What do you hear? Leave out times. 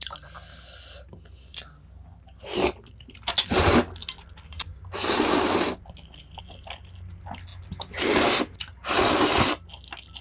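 Close-miked eating: soft, wet chewing of a cheeseburger, with many small clicks and squishes.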